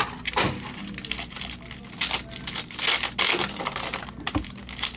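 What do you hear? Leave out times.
Foil wrappers of 2022 Donruss Optic football hobby packs crinkling and tearing open in repeated bursts, with cards clicking and sliding against one another as they are flicked through.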